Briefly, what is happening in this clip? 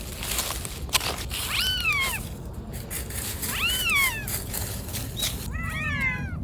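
Cats meowing again and again, short calls that fall in pitch, over the crunching of dry fallen leaves under their paws.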